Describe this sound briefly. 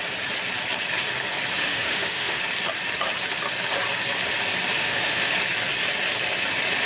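Stir fry sizzling in a pan: a steady hiss with a few faint pops.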